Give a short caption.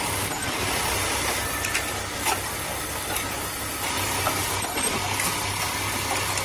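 Double-head automatic elastic band joining machine running: a steady mechanical hum with scattered short clicks from its JUKI sewing heads and pneumatic feed cylinders.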